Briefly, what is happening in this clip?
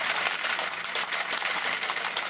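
Ice cubes rattling hard inside a metal cobbler cocktail shaker being shaken, a dense, steady clatter.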